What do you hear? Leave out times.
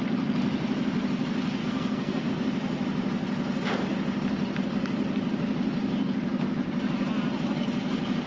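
V8 dirt-track stock car engines running slowly in a steady low rumble.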